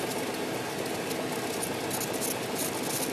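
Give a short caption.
Light aircraft's piston engine running steadily at low taxi power, heard from inside the cockpit with the propeller turning.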